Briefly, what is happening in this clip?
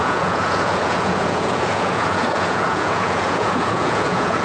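Engines idling steadily, mixed with wind and lapping water.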